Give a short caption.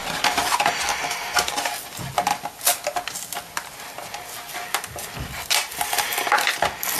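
A Tech Deck fingerboard blister pack being torn open by hand: the paper card backing rips and scrapes away from the plastic blister, which crinkles. Irregular rustling comes in bursts with scattered sharp clicks, and the longest, densest stretch of ripping falls a little after the two-thirds mark.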